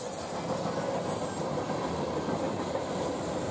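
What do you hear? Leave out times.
CSX freight train rolling past at close range, its cars running over the rails with steady clickety-clack and high-pitched wheel squeal coming and going.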